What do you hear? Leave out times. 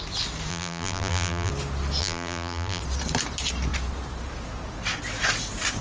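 Small metal engine parts clinking and rattling as they are handled and worked loose from an old Briggs & Stratton small engine during disassembly. The clicks are light and scattered.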